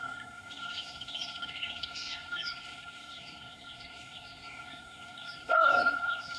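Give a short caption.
Birdsong: several small birds chirping, with rapid trills.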